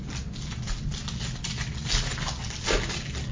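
Foil trading-card pack wrapper crinkling as it is torn open by hand and the cards are slid out, with two sharper crackles about one and a half and two and a half seconds in.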